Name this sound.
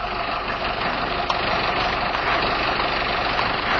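truck engine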